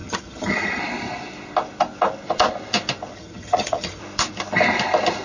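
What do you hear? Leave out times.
Hands handling things on a workbench.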